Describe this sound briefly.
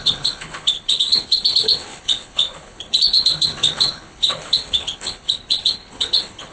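Female European goldfinch giving its rapid 'pat-pat' call.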